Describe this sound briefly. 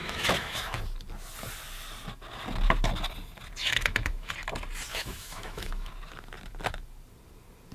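Pages of a thick photobook being turned by hand: several papery swishes and rustles.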